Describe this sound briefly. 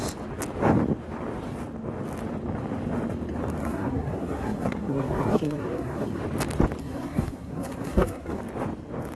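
Wind buffeting a chest-mounted phone microphone while a mountain bike is ridden over pavement, with frequent small clicks and knocks from the bike and from the phone rubbing on the rider's shirt.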